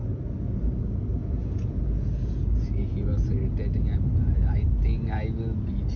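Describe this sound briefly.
Steady low road rumble inside a moving car's cabin, with men talking over it.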